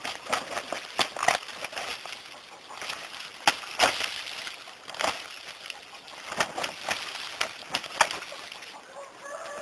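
Gamecock and duck fighting: irregular sharp slaps and scuffles of wings and feet, with a short pitched bird call near the end.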